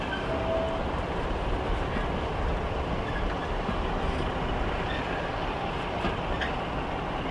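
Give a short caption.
Warship-class diesel-hydraulic D821, with its Maybach MD650 engines, under power as it pulls a train of coaches out of the station. It runs as a steady rumble mixed with the rolling of the coaches' wheels on the track.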